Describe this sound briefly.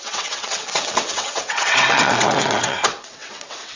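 Utensil stirring and knocking against a mixing bowl.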